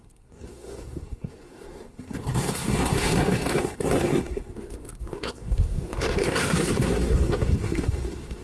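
Hot coals scraped and tipped from a metal pan onto the lid of a buried cast-iron Dutch oven, a gritty sliding clatter that starts about two seconds in, with a sharp metal knock near the end.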